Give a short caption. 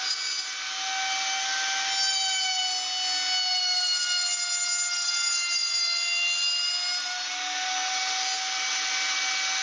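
Electric trim router running at speed, its bit cutting into a pine slat: a steady high whine over the hiss of the cut, the pitch sagging slightly now and then as the bit takes load.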